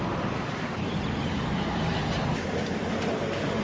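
Loud, steady rumble of heavy vehicle traffic passing close by. The higher part of the noise drops away abruptly near the end.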